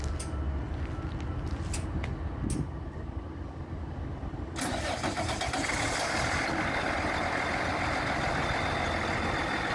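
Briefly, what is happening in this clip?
Diesel engine of a Freightliner M2 106 utility truck running.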